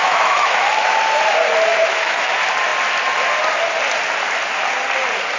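A large audience applauding, with a few voices calling out over the clapping. The applause slowly dies down.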